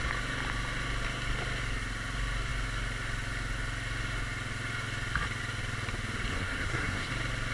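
Honda Rubicon 520 ATV's single-cylinder four-stroke engine running steadily as it drives along the trail. At the very start, a brief swish of leafy branches brushes past.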